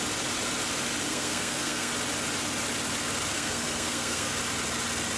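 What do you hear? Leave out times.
Packard Merlin V-1650-7 V12 of a P-51D Mustang climbing away after takeoff, heard from the ground, its engine note wavering in level.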